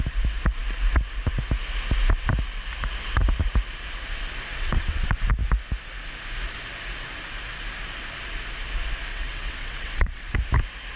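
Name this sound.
waterfall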